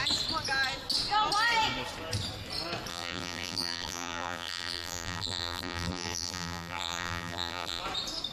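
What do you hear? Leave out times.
Basketball game sounds in a gym: a ball bouncing on the hardwood floor and voices from players and spectators, echoing in the hall.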